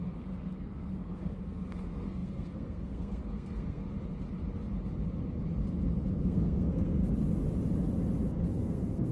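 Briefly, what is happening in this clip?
Cabin noise of an airliner moving on the ground before take-off.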